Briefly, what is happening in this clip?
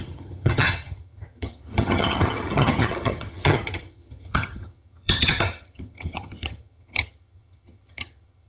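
Irregular plastic clicks, knocks and rustling as hands work the detergent dispenser and its flap on the open door of a Whirlpool dishwasher.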